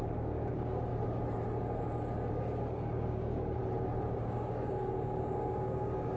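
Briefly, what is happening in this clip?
Volvo B7TL double-decker bus heard from inside its passenger saloon on the move: a steady diesel engine and drivetrain drone with body rattles.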